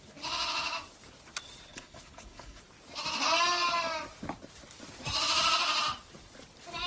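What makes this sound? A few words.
lamb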